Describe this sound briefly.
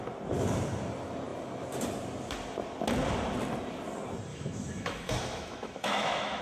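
Skateboard wheels rolling on concrete, broken by several sharp board impacts (tail pops and landings).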